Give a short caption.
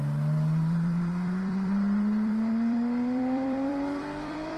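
Porsche 911 GT3 RS's naturally aspirated flat-six accelerating hard away in one long rising pull.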